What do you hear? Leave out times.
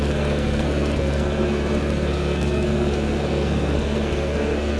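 L-13 Vivat motor glider's piston engine and propeller running steadily during the takeoff climb, heard from inside the cockpit, with a steady low drone and air noise over the canopy.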